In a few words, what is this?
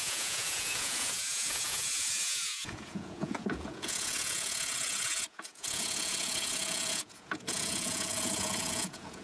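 power tool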